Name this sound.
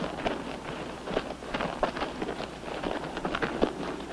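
donkey hooves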